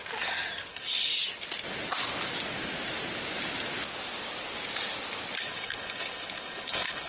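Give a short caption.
Gunfire.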